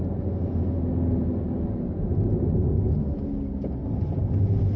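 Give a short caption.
Car engine and tyre rumble heard from inside the cabin while driving.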